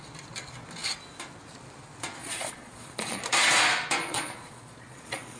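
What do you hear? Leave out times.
Light metal clinks and scrapes as a hand saw and a steel skull-cutting jig are handled.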